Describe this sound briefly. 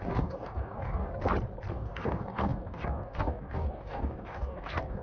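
Gorenje WA 65205 front-loading washing machine drum turning a wet wash load, heard from inside the drum: water sloshing over a steady low rumble.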